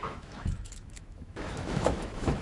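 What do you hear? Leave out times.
Several irregular knocks and thumps.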